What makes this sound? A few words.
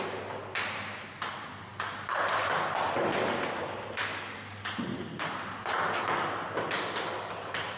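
table tennis ball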